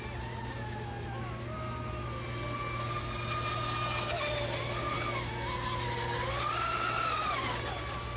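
High-pitched whine of electric RC racing boats at speed, the pitch rising and falling with throttle, with a sharp crack about halfway through. The whine swells and rises in pitch as one boat runs close past, about six and a half seconds in.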